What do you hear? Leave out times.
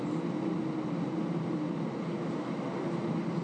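Cabin noise inside an Airbus A319 taxiing on idle engine thrust: a steady rumble with an even, unchanging hum.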